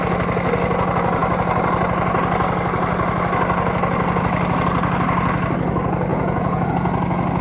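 A steady, unchanging machine-like hum with a low buzzing drone.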